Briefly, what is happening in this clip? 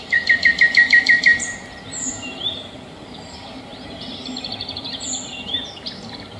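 Morning bird chorus led by singing nightingales: varied phrases of whistles, trills and clicking notes.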